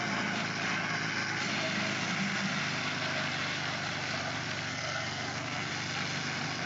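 Portable fire pump's engine running steadily under load, driving water through the hoses to the spraying jets.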